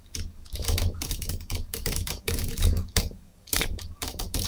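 Typing on a computer keyboard: a quick, uneven run of keystroke clicks with a couple of brief pauses.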